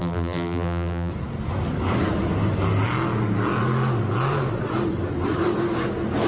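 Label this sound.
monster truck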